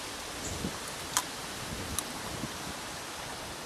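Steady outdoor background hiss with two faint sharp clicks about a second and a half and two seconds in, as a fresh pea pod is split open by hand.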